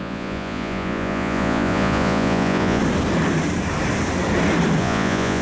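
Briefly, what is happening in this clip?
Double-deck regional express train of grey-green Twindexx coaches passing through the station at speed.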